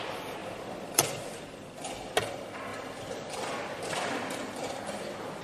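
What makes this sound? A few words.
chess move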